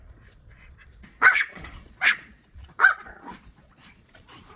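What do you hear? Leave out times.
Small spitz dogs (Pomeranians) barking.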